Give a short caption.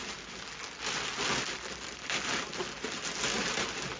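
Packaging crinkling and rustling in irregular bursts as a garment is dug out of a mail-order clothing package.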